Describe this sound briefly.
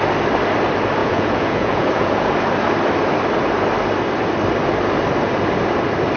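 A motor cruiser under way: its engine runs steadily with a low drone, beneath an even rush of water along the hull.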